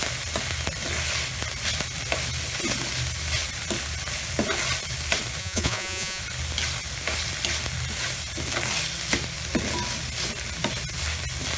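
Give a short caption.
Ground beef sizzling as it browns in a wok, stirred with a large metal spoon that clicks and scrapes against the pan many times.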